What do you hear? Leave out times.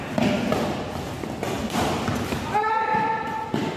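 Badminton rally in a reverberant hall.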